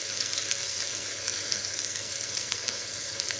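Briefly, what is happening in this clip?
Marinated piece of meat searing in a hot black steel pan: a steady frying sizzle with occasional sharp pops.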